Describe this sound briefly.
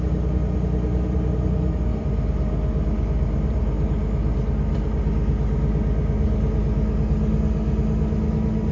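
Diesel engine of a 2014 Temsa Safari HD coach droning steadily, heard from inside the passenger cabin while it cruises, mixed with road noise.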